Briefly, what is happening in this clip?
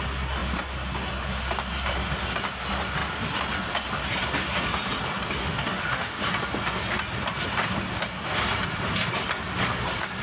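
Passenger train running, heard from an open coach door.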